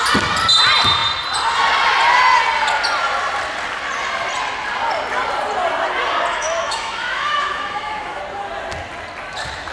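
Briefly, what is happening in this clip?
Sounds of live basketball play on a hardwood court: a basketball bouncing, short squeaks of sneakers, and players' voices calling out across the hall.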